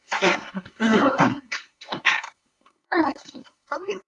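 A run of five or six short vocal sounds, each well under a second, with silent gaps between them.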